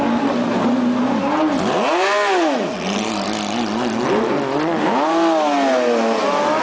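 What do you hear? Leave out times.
Porsche 997 GT3 Cup race cars' flat-six engines running at low speed through the paddock, the revs rising and falling unevenly.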